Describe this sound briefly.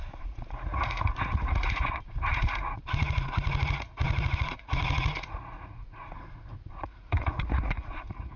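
Bursts of airsoft gunfire, rapid clicking strings, mixed with rustling and knocks from pushing through tall grass and with shouted voices.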